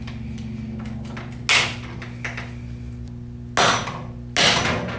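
Hammer striking the loosened bottom bolts of a RockShox Yari fork's lowers three times, each a sharp blow with a short ringing tail, to knock the damper and air spring shafts free of the lowers. The second and third blows come close together, under a second apart.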